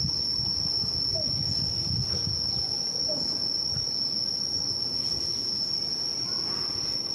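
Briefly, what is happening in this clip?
A steady, high-pitched insect chorus, one unbroken shrill note.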